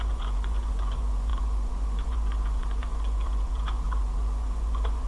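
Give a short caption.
Computer keyboard being typed on: faint, quick, irregular key clicks over a steady low hum.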